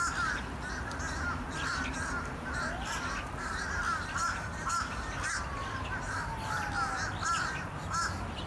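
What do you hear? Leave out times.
A flock of gulls calling without a break: dense overlapping squawks.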